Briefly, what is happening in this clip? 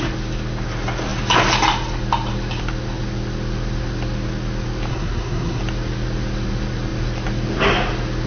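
A steady low electrical hum.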